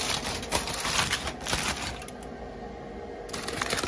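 Aluminium foil crinkling and rustling as a packet wrapped in several layers of foil is pulled open, with many small crackles and clicks. It eases off for about a second past the middle, then crackles again.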